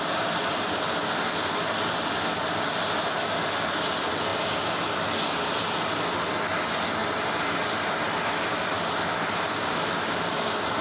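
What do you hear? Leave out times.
Jet engines of a parked C-17 Globemaster III, its four Pratt & Whitney F117 turbofans, running steadily as a loud, continuous noise.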